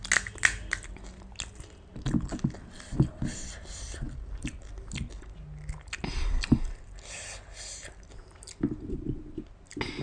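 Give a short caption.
Crisp, hollow panipuri shells cracking and crunching close to the microphone as they are broken open and stuffed with mashed potato filling. An irregular run of sharp crackles and clicks.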